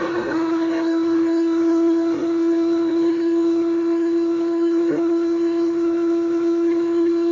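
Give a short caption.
Foredom SR flex-shaft motor driving a surgical handpiece with a 702 bur, cutting a trough in gypsum.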